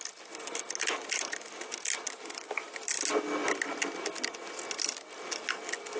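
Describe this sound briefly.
Screwdriver backing screws out of the plastic control-board housing on a washing machine's control panel: a scatter of light clicks and scrapes.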